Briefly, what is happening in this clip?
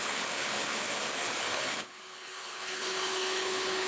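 Panasonic EXENA EZ1HD1 18V cordless hammer drill with its motor-driven dust collection attachment, drilling into a concrete block.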